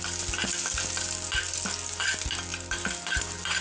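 Garlic, dried red chillies, curry leaves and mustard and fenugreek seeds sizzling and crackling in hot oil in a frying pan while a metal ladle stirs them, knocking and scraping against the pan about twice a second.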